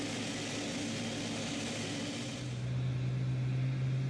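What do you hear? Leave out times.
Boeing 777-300ER's GE90 jet engines running at low power during pushback and start: a steady drone with a strong hum.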